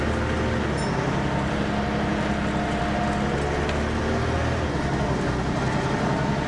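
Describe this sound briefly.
A Volvo B10BLE single-deck bus heard from inside the passenger saloon while it drives: the diesel engine's note rises and falls several times as the bus speeds up and slows, over steady road noise.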